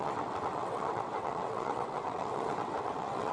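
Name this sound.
train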